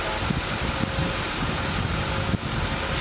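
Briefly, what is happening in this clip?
Steady rushing wind buffeting the camcorder microphone, over the low rumble of surf breaking on a rocky shore, with a faint steady hum running beneath.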